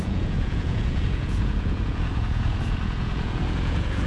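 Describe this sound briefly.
Adventure motorcycle's engine running while riding over a rough, wet dirt track, under heavy road and wind noise.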